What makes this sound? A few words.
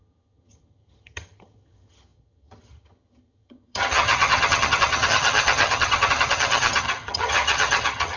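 motorcycle engine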